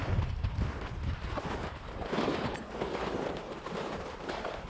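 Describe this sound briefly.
Small waves lapping and splashing against a concrete wall at the water's edge, with many short splashy crackles and gusts of wind rumbling on the microphone now and then.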